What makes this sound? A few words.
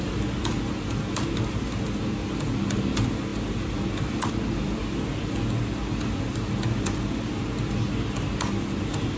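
hum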